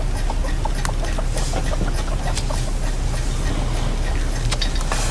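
Farmyard fowl clucking in short, scattered calls over a low steady hum, with a few light clicks.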